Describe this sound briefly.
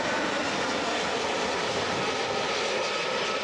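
Lockheed C-5 Galaxy's four turbofan engines on landing approach: a jet roar with a strong high whine.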